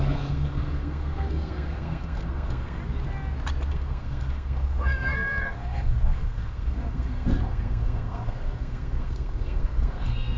Ascolto il tuo cuore, città. I listen to your heart, city. Chapter CXXXIII - Almost sunset at Valentino park in the time of COVID19: soundwalk
"Almost sunset at Valentino park in the time of COVID19": soundwalk
Chapter CXXXIII of Ascolto il tuo cuore, città. I listen to your heart, city
Saturday, September 26th 2020. San Salvario district Turin, to Valentino, walking in the Valentino Park, Turin, five months and fifteen days after the first soundwalk (March 10th) during the night of closure by the law of all the public places due to the epidemic of COVID19.
Start at 6:00 p.m. end at 7:00 p.m. duration of recording 01:00:15. Local sunset time 07:17 p.m.
The entire path is associated with a synchronized GPS track recorded in the (kmz, kml, gpx) files downloadable here: